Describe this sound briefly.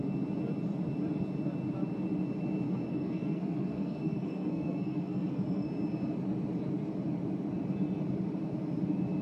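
Boeing 737-500's CFM56 turbofan engines running at climb power, heard from inside the passenger cabin: a steady, even rumble with a thin high whine held above it.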